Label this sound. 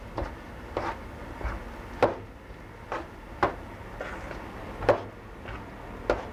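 kneading dough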